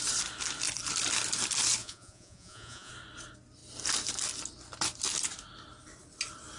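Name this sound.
plastic bag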